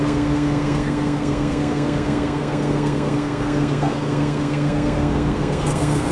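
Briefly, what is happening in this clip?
Steady electric hum of running kitchen machinery, two fixed tones under a constant background noise.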